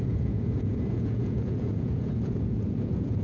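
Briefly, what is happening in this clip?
Jet airliner's engines during takeoff and climb-out, heard from inside the cabin as a loud, steady low rumble through the fuselage.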